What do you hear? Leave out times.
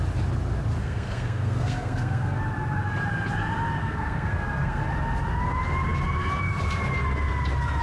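A siren wailing.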